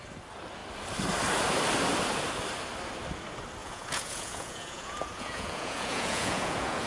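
Small waves washing onto a sandy beach, rising and falling in two swells, with wind buffeting the microphone. A single sharp click about three and a half seconds in.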